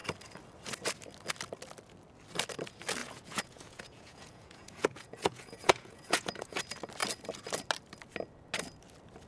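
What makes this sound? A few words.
axe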